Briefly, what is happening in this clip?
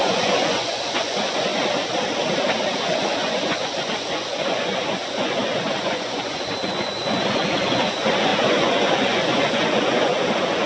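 Steady rushing wind noise over the microphone, with tyres rolling on asphalt, as a bicycle is ridden fast along a paved road.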